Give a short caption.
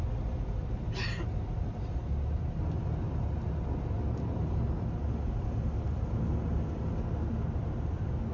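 Steady low rumble of a car moving on the road.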